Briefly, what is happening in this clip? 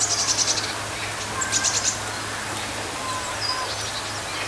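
Small birds chirping and trilling in short, high calls, some falling in pitch, scattered throughout, over a steady low hum.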